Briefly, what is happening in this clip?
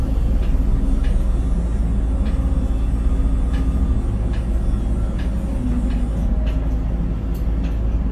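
Steady low drone of a container crane's machinery heard inside the operator's cab while the spreader hoists a container and the trolley carries it out over the quay.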